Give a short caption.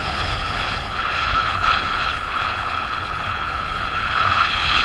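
Paraglider in flight: airflow rushing over the camera microphone as a low rumble.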